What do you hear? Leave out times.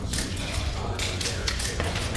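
Press still cameras clicking and winding on in rapid, irregular bursts, many shutters at once, over a low murmur of voices in the room.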